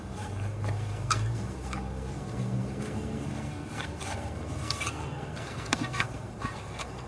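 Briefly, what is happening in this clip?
Burlap sacking rustling and scraping against the wooden hive box as hands spread and tuck it in, with scattered light clicks and a low hum underneath.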